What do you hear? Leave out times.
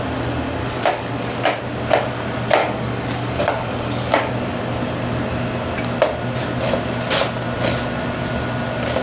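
Chef's knife chopping onion on a plastic cutting board.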